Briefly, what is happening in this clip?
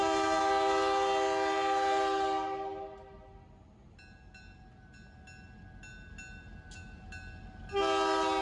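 GMD GP40-2LW diesel locomotive's air horn blowing for a grade crossing: a long blast, a short one.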